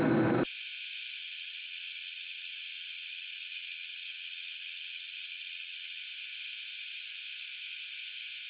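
A diesel heater runs steadily for under a second, then the low end drops out abruptly, leaving only a steady, even high hiss with nothing lower in it.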